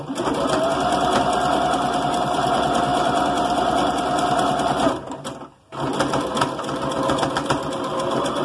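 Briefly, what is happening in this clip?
Electric domestic sewing machine stitching a seam: a steady motor hum with rapid needle clatter.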